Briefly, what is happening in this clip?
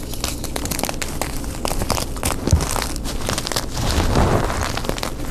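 Gym chalk blocks being crushed and crumbled by hand, a dense run of soft crunches and crackles as the chunks break and grind into powder.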